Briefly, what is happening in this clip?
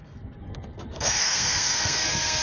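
Cordless drill boring small holes through an RV baggage compartment door, in three runs of a steady motor whine.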